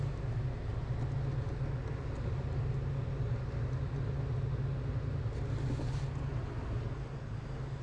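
Steady low machine hum with a constant rushing noise, and a brief rustle about five and a half seconds in.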